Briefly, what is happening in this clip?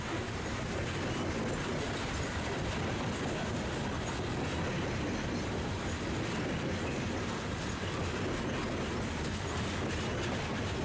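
Loaded coal cars of a freight train rolling steadily past: a continuous rumble with the clatter of steel wheels on the rails.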